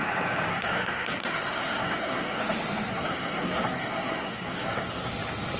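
A Sotetsu Main Line electric train pulling away, its running noise fading steadily as it goes. A quick run of four sharp clicks comes about a second in.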